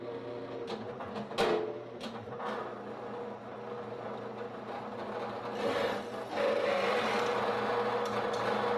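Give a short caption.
A floor drill press motor starts and runs steadily while a large 2-1/8-inch Forstner bit bores into wood. The cutting noise swells and drops in several long pushes as the bit is fed down.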